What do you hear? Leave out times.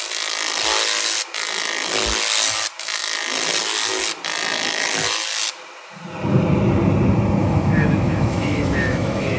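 300 W pulsed laser cleaner ablating paint off an alloy car wheel.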